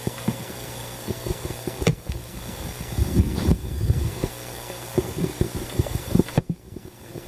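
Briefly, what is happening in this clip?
Handling noise from a live corded handheld microphone as it is picked up and carried: scattered irregular bumps, rubs and clicks, with rustling of papers, over a steady low hum.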